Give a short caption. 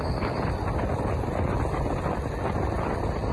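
Wind rushing over the microphone at the open door of a moving train of LHB coaches, with the steady rumble of wheels on rail.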